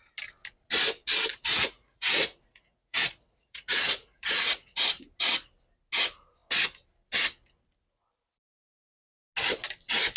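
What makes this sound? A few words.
spray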